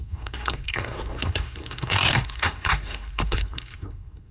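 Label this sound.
sticky tape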